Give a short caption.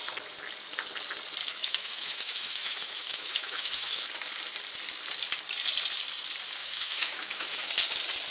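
Corn pancake batter sizzling loudly as it fries in hot oil.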